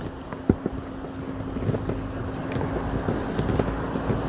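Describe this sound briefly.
Wind rushing over the microphone and small waves lapping against an inflatable boat's hull, with a faint steady hum underneath.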